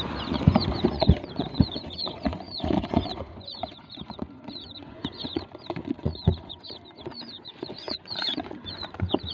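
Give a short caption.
A group of baby chicks peeping nonstop, many short high chirps falling in pitch and overlapping, with light knocks and rustling underneath.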